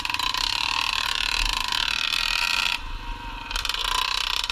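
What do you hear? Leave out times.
Yamaha dirt bike engine running as the bike is ridden along a trail, with wind rumbling on the microphone.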